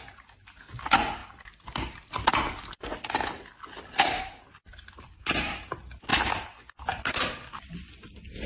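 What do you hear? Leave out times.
A Rottweiler gnawing raw meat on a bone. Quiet wet chewing and clicking come first.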